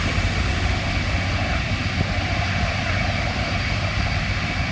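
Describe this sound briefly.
Jet airliner engines running loud, with a steady whine over a broad roar.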